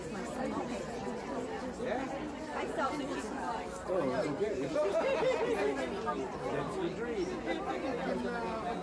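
Indistinct background chatter of several people talking at once in a large hall, with no single voice standing out.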